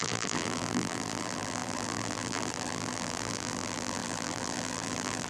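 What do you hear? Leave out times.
Komatsu PC228 hydraulic excavator's diesel engine running steadily as it strips grass and soil from a bank.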